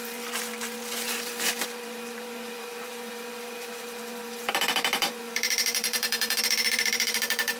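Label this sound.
mallet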